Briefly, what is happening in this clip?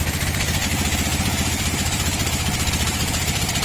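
Band sawmill running steadily, its vertical blade cutting lengthwise through a large hardwood log, with a steady machine hum under the noise of the cut.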